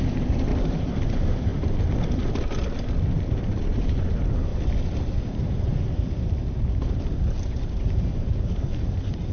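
Wind rushing over the microphone of a GoPro on a moving mountain bike, with the bike's knobby tyres rumbling and rattling over the dirt trail.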